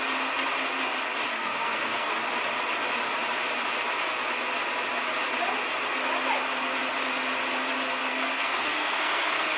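Optimum high-speed countertop blender running steadily, blending a thick chocolate, coconut and nut mixture, then cutting off near the end.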